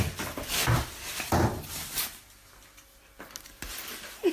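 Four dull thumps, roughly evenly spaced, in the first two seconds or so, then quiet room noise; a short voice sound near the end.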